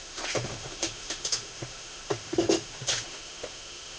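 Irregular clicks, knocks and rattles from hands handling fishing gear and a hooked sucker at the ice hole, bunched between about a half and three and a half seconds in and loudest about two and a half seconds in.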